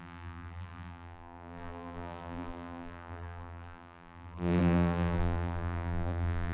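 Audi RS 7's twin-turbo V8 running at speed, moderately loud at first, then suddenly much louder about four seconds in as the car comes close.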